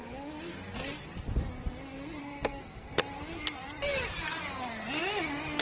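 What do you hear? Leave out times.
Electric motor of a Traxxas Slash 2WD RC truck whining, its pitch rising and falling smoothly with the throttle, with a few sharp plastic clicks.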